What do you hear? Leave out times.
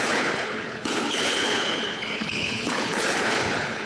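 A squash rally.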